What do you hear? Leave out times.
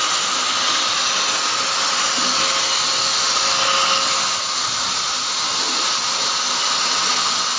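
Handheld electric blower running steadily, blowing dust out of a desktop computer case: a loud, even rush of air with a high motor whine.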